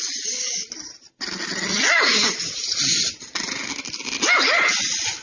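A pet animal giving short, bark-like calls: one about one and a half seconds in, then a quick pair later, over a hissy background. The sound cuts off suddenly shortly before the end.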